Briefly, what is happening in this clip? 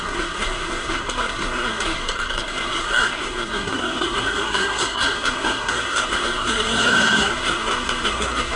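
TM Racing 250cc dirt bike engine running steadily under way across rough ground.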